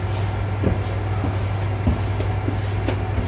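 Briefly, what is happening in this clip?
Scattered clicks and knocks of kitchen things being handled, about half a dozen.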